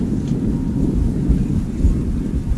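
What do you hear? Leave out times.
Wind buffeting an outdoor microphone: a steady low rumble.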